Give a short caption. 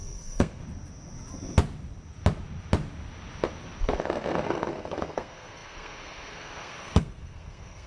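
Aerial fireworks shells bursting: about a dozen sharp bangs at irregular intervals.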